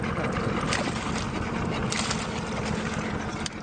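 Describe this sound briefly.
Steady low rumble of an idling boat motor, with a few brief splashes from a hooked walleye thrashing at the surface beside the boat.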